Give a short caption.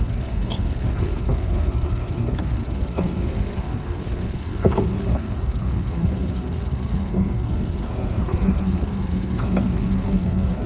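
A 1970s colour CRT television (RBM A823 chassis) running after its power-supply repair.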